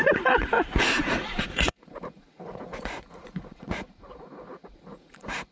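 A man's voice for about two seconds, cutting off suddenly, then faint, irregular clicks and taps.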